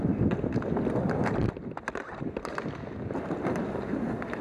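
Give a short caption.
Wind rushing over the microphone of a player skating in a roller hockey game.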